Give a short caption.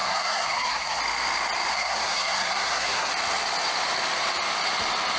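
ŽSSK class 813 diesel railcar running past close by at a station, its engine and running-gear noise carrying a steady high whine.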